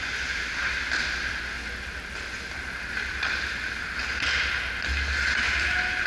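Indoor ice rink during a hockey game: a steady hum of the arena with a handful of sharp clacks of sticks and puck on the ice, the loudest about four and a half and five and a half seconds in.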